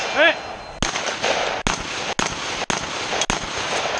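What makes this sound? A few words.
gunshots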